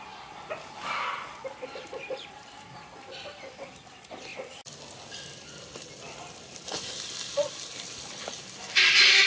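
Hens clucking in the background. About eight and a half seconds in, a loud, steady sizzle starts, as of food going into hot oil.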